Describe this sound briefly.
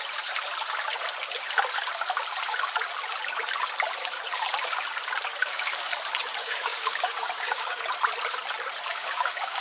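A small creek waterfall trickling and splashing over tree roots, a steady light splashing with no deep rumble, with rain falling on leaves.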